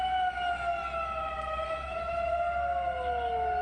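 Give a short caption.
Fire engine sirens.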